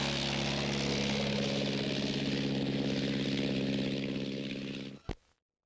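Piston engines of a twin-engine light aircraft running in a steady drone. The sound cuts off suddenly with a click a little after five seconds in.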